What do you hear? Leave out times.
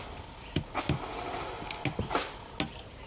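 Sharp clicks and knocks of a plastic hose and a 3D-printed plastic auger being handled and fitted together, a dozen or so irregular taps.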